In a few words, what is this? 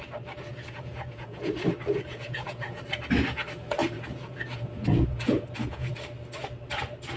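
sponge scrubbing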